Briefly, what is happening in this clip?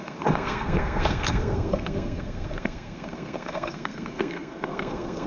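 Footsteps knocking on the wooden planks of a rope sky bridge and tree platform, with scattered clicks and clinks of harness gear.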